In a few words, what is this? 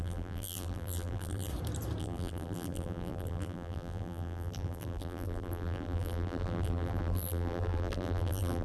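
monkey chewing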